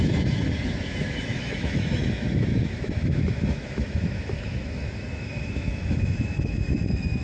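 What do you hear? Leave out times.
PESA Dart ED160 electric multiple unit passing at speed: wheels rumbling on the rails.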